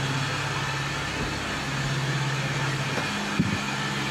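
A train standing at a station platform: a steady low mechanical hum, with one sharp knock about three and a half seconds in.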